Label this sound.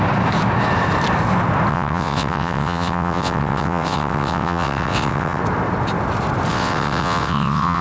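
handling noise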